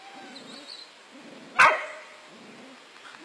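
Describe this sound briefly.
A dog yipping and whining in short calls that rise and fall in pitch.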